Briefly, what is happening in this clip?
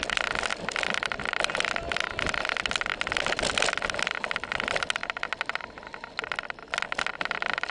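Cyclocross bike ridden fast over bumpy grass and dirt, heard from a seat-mounted camera.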